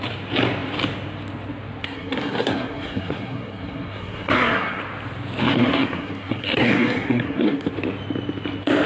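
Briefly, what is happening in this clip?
Clear plastic wrap crinkling and tearing, and a cardboard box being handled and cut open with a utility knife: a string of sharp rustles and knocks.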